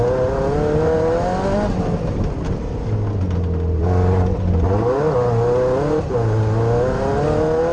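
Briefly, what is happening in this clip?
Cosworth engine of a Fiesta Proto 4x4 off-road prototype under hard driving, heard from inside the cockpit, climbing in pitch through the revs again and again and dropping back sharply at each gear change or lift of the throttle.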